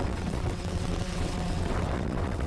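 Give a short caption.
DJI Phantom 2 quadcopter's motors and propellers, heard from on board, running loud with a rush of air as it flies low and descends.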